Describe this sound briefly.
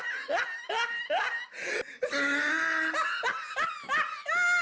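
Loud, hearty human laughter in a long run of rhythmic bursts.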